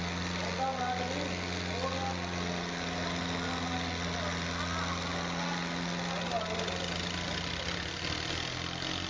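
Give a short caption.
Diesel tractor engines pulling hard against each other in a tractor tug-of-war, a steady low drone. They are working at full load, with black smoke coming from the exhausts.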